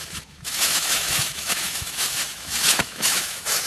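Clear plastic wrapping crinkling and rustling as it is pulled off a coiled dog agility tunnel, a dense crackle lasting most of the time.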